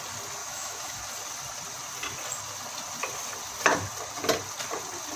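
Chicken cooking in a pot with a steady sizzle, then a spoon stirring it, a run of short clicks and scrapes against the pot from about two seconds in.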